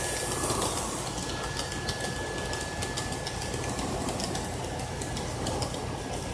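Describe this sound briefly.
Kato N scale model train running on its track.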